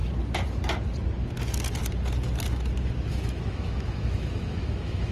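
Steady low rumble of a vehicle or traffic, with a handful of sharp clicks and clatters in the first three seconds.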